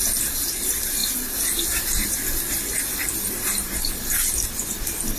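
A steady faint hiss, with a few faint scrapes as a knife is run around the inside edge of an aluminium pan to loosen steamed dhokla from the sides.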